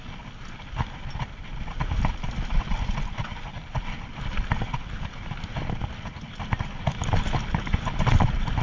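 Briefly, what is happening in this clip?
Mountain bike descending a rough dirt and rock trail: a steady rumble of tyres over the ground, with frequent irregular knocks and rattles from the bike jolting over stones and bumps.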